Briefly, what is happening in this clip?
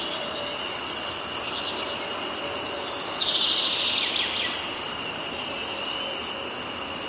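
Insects droning steadily at a high pitch.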